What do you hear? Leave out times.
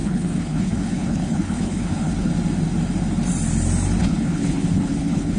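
JCB 3DX backhoe loader's diesel engine running steadily as the backhoe arm digs soil.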